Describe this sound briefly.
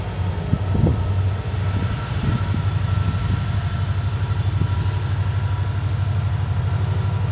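Union Pacific diesel freight locomotives running, a loud steady low rumble.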